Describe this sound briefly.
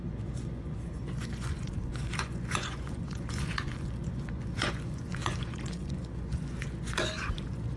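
A metal utensil moving through a salad of cut tomatoes, cucumber and onion in a glass bowl. It makes about seven sharp clinks and knocks against the glass, spread irregularly, with soft wet squishing of the vegetables in between.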